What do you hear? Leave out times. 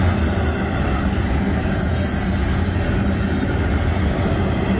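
Double-stack intermodal container cars rolling past at steady speed: a continuous loud rumble of steel wheels on rail, with a short high-pitched wheel squeal now and then.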